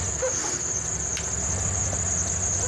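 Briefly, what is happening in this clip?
Lifted Jeep Grand Cherokee ZJ crawling over a snowy obstacle, its engine running low and steady, with short squeaks coming and going as the suspension flexes.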